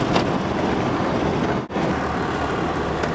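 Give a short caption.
Steady road and wind noise of a vehicle driving on tarmac, heard from inside the cabin.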